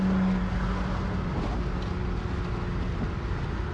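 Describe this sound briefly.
Nissan Altima's engine droning steadily with tyre and road noise at highway speed, heard from inside the cabin.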